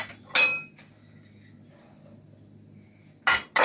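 A utensil clinking against a mixing bowl: a small click, then a sharp clink that rings briefly a little under half a second in, and two quick knocks near the end.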